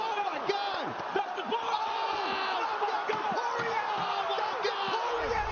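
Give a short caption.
Many voices shouting excitedly over one another, broadcast commentary with arena crowd, with a few sharp smacks among them.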